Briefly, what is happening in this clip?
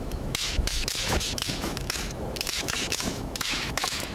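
Dry dead twigs and branches being snapped by hand.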